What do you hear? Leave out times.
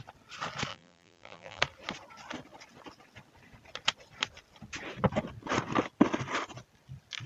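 Sawdust being pressed and packed down by hand into a tin can around an upright pole: irregular scratchy rustling and scraping.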